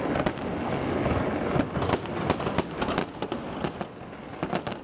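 Fireworks display: aerial shells bursting in a rapid, irregular string of sharp bangs, coming thicker near the end.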